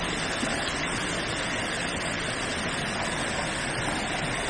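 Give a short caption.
Steady rushing of a mountain stream.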